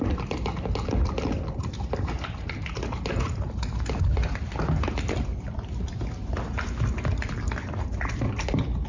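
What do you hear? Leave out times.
A Welsh corgi eating chunks of vegetables from a plastic slow-feeder bowl: scattered short crunching bites and chewing.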